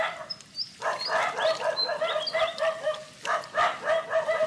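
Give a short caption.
A pack of dogs barking at once in rapid, excited volleys with short pauses between them.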